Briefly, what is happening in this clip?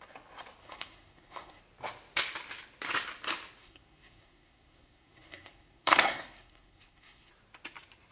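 Packaging being handled and opened: irregular crinkling, rustling and tearing, in short uneven bursts.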